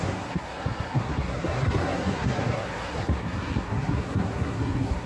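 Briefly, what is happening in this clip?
Car travelling along a road, heard from inside: steady road and tyre noise with many irregular low thumps and buffets.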